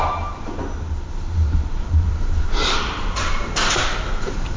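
A few light knocks and handling noises on the bare engine block, three short sharp sounds in the second half, over a steady low workshop rumble.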